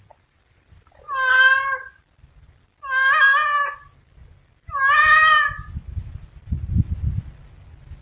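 Domestic cat meowing three times, each meow drawn out for about a second with about a second between them. A low rumble follows near the end.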